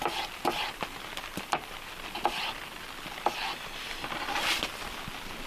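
Kitchen knife slicing tomatoes on a plastic cutting board: about ten irregular, sharp taps of the blade striking the board, the loudest about one and a half seconds in.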